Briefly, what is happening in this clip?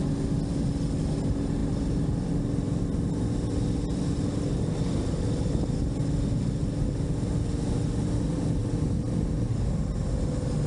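Motorcycle engine running steadily at riding speed, its pitch drifting only slightly, over a constant low rumble.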